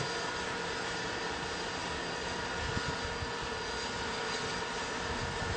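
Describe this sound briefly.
M1 Abrams tanks' gas-turbine engines idling: a steady, jet-like whine of several held tones over constant engine noise.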